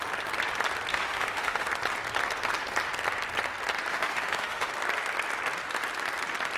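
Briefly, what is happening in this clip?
Audience applauding: a brief hush.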